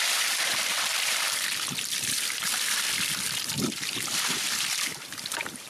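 Water poured from a bucket, splashing steadily onto wet mud, grass and fish for about five seconds, then tapering off near the end.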